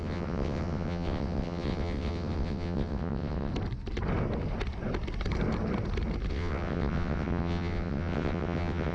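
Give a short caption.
Loud, continuous rumble of wind and trail noise on a helmet-mounted action camera during a fast mountain-bike descent, with constant small knocks and rattles from the jolting ride on a loose mount.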